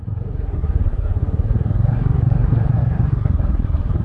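Honda scooter's small single-cylinder engine running under way through a tight turn, getting louder over the first two seconds and then holding steady.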